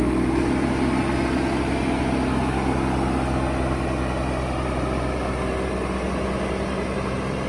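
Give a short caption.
JCB 3DX backhoe loader's diesel engine working under load as the front bucket pushes mud.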